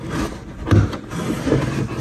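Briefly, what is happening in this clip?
Cardboard packing box of a Starlink kit being closed up by hand: rubbing and shuffling of cardboard and packed parts.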